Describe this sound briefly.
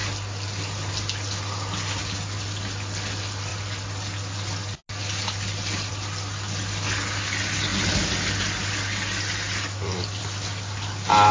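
Kitchen tap running into the sink, a steady splashing hiss.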